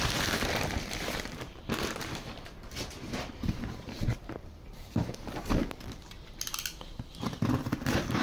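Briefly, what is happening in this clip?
Plastic mailer bag being torn open and crinkled by hand, in repeated irregular bursts, with handling of the cardboard box inside.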